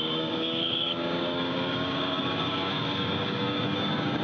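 Motorcycle engine running at speed as the bike is ridden fast, a steady engine note over rushing wind and road noise.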